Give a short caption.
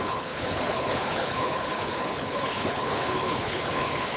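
Steady machinery noise of an automated car-body assembly line where industrial robots are working on a steel van body, with a faint steady whine running through it.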